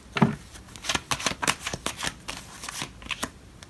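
Tarot cards being handled: cards slid off the deck and laid down on the hard table top, giving a string of soft, irregular card clicks and slides.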